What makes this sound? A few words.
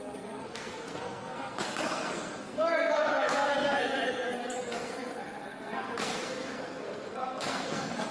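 badminton racket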